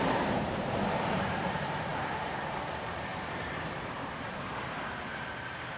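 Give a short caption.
A coach bus passing at highway speed.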